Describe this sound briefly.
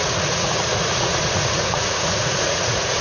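Steady outdoor background noise: an even hiss with a low rumble beneath it, and a few faint clicks.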